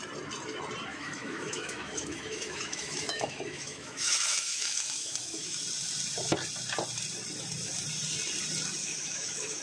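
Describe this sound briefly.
Metal spatula clanking and scraping against a steel wok while stir-frying, with a frying sizzle underneath.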